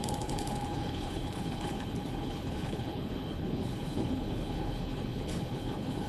This recording was done inside the S5, with a zoom microphone. The recording is part of project where i try to capture the soundscapes of public transport ( in this case a train).